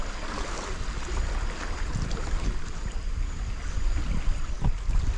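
Floodwater of a swollen river rushing past, a continuous wash of noise, with wind rumbling unevenly on the microphone.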